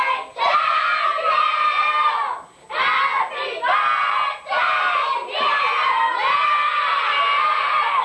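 A group of children shouting and yelling over one another in high, drawn-out voices, in several loud bursts with short breaks between.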